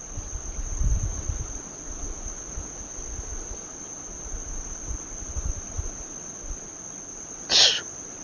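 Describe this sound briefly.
Insects chirring in a steady, high, continuous drone.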